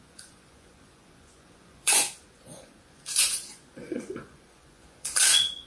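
King crab claw shell cracked and snapped apart by hand: three sharp cracks over about three seconds, with smaller crunching of shell between them.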